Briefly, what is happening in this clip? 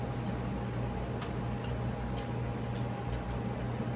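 Eating by hand: scattered small clicks and mouth smacks as fried tilapia and rice are picked apart with the fingers and chewed.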